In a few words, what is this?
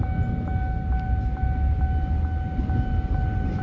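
locomotive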